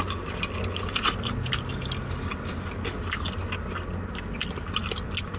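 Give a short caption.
A person chewing a mouthful of KFC Extra Crispy fried chicken.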